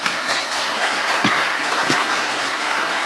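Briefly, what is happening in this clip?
Audience applause: a steady patter of many hands clapping.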